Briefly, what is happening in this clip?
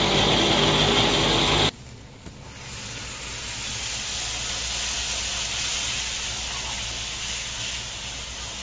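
Masala paste sizzling in hot oil in an iron kadhai, stirred with a metal spoon that scrapes and clicks against the pan.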